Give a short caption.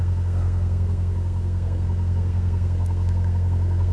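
A steady low mechanical hum, like an engine idling, holding one even pitch without rising or falling.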